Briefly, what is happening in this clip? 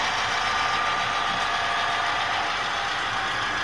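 Model freight train rolling along the track, with the steady diesel engine sound of its sound-equipped locomotive.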